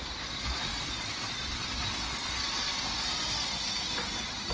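Lego toy train running on its track, a faint steady whir that grows a little louder in the middle.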